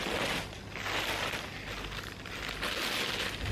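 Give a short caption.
Clear plastic packaging bag crinkling and rustling irregularly as hands handle and open it.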